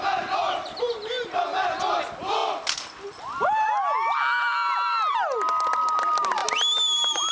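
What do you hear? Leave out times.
An armed drill team chanting and shouting in unison in a steady rhythm.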